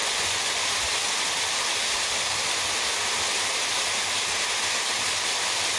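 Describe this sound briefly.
Steady rush of water from Apple Orchard Falls, a waterfall cascading down a couple hundred feet, an even unbroken roar of falling water.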